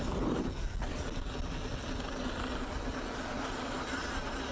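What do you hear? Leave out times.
Riding noise from a YT Izzo mountain bike descending a dirt trail: tyres rolling over the dirt, the bike rattling, and wind rumbling on the chest-mounted microphone. The noise is steady and loud.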